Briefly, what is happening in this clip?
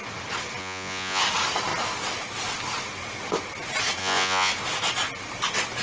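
Hands rustling and scraping a tied shipping bag and soft packing material into a cardboard box: irregular rustles with a few light clicks and knocks.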